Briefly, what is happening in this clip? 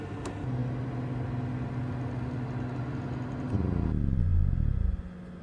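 Laboratory instrument running.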